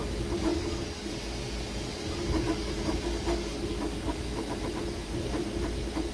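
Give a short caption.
Creality Ender 3 V3 KE 3D printer printing: its stepper motors whir in shifting spurts as the head and bed move, over the steady hiss of its cooling fans.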